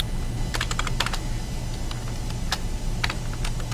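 Computer keyboard being typed on, keys clicking in short irregular clusters as a name is entered.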